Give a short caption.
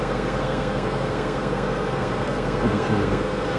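Blohm Profimat MC 607 CNC creepfeed profile grinder running under power: a steady mechanical hum.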